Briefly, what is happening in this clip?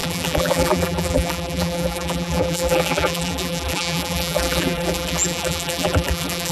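Gray squirrel gnawing and cracking peanut shells close up: irregular small crunching clicks.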